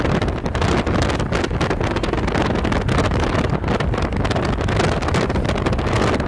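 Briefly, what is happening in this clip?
Wind rushing and buffeting over the microphone, with the road noise of a car travelling at speed on a freeway, steady throughout.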